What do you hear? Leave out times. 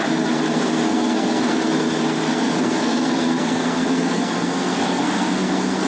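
Truck-mounted borewell drilling rig running steadily while drilling, a loud machine drone with steady humming tones.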